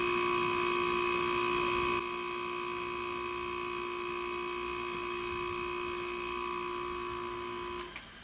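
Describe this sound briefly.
Samsung wall-mount air conditioner outdoor unit running on test: compressor and fan hum with steady tones, and a hiss of refrigerant gas blowing from the open high-pressure service port, a sign that the compressor is pumping normally.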